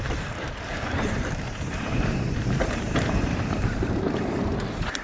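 Haibike AllMtn 3.5 e-mountain bike ridden along a trail: a steady low rumble of tyres rolling over the ground, with a few sharp clicks about five seconds in.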